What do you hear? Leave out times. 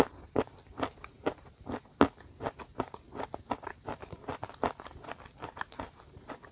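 Close-up crunching and chewing of hard, crumbly white chalk chunks.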